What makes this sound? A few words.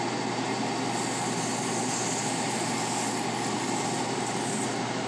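watering wand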